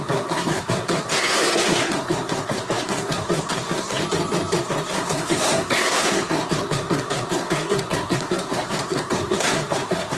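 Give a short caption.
CNY E900 computerised embroidery machine stitching steadily, its needle going in a fast, even rhythm.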